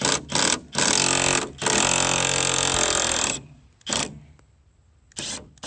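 Cordless stubby impact gun with a 10 mm deep socket, loosening and backing out spoiler bolts: a few short trigger blips, then two longer runs of about one and nearly two seconds, then three or four more short blips near the end.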